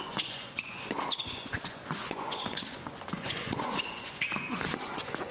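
Tennis rally: rackets striking the ball and the ball bouncing on the court, a sharp knock every second or so, mixed with short, high squeaks of tennis shoes on the court as the players move.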